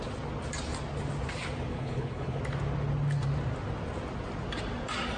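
Light clicks and clinks of hand tools and metal parts as work goes on inside the lower end of a Toyota 2JZ engine, with a sharper knock about five seconds in. A low hum swells and fades around the three-second mark.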